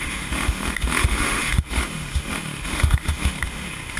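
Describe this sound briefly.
Off-road dirt bike engine running under load while riding, heard from a helmet-mounted camera, with heavy wind buffeting on the microphone and frequent clattering knocks from the bike going over rough, rocky ground.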